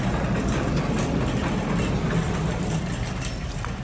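Steady low rumble of store background noise picked up by a handheld phone, with a faint click near the end.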